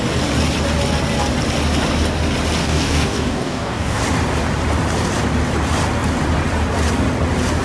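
Sightseeing cruise boat under way on the river: a steady low engine rumble with water rushing past the hull and wind buffeting the microphone.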